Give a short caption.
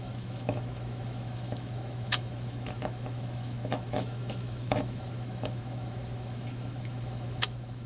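Scattered light clicks and taps of a small glazed clay turtle whistle being turned and handled in the fingers, a handful of separate clicks over a steady low hum. The whistle is not blown.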